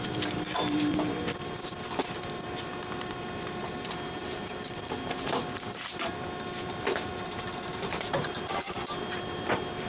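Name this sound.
torch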